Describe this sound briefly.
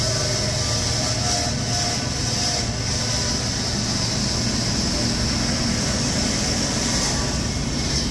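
Steady drone of running machinery: a low hum under an even hiss.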